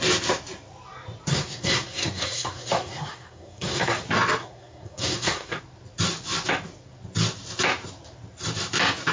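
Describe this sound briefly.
Kitchen knife cutting an onion on a chopping board: an irregular run of sharp strokes as the blade goes through the onion onto the board, with short quiet gaps between.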